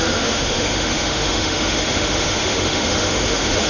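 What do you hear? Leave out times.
CNC turning center (lathe) running: the spindle turns steadily with a constant machine hum while the turning tool cuts the small bar in a step-turning pass.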